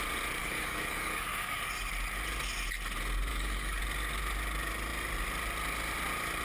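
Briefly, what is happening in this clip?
Racing kart engine heard on board, its pitch rising again and again as the kart accelerates, under heavy wind rumble on the microphone. A few sharp knocks break through.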